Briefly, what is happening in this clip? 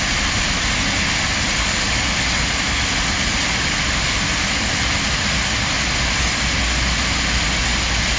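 Small waterfall pouring over rocks into a pool: a steady rushing and splashing of water with a low rumble underneath.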